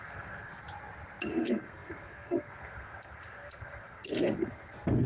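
Metal tools clinking and knocking against a steel bearing separator puller: a few scattered clinks, then a cluster of louder knocks near the end.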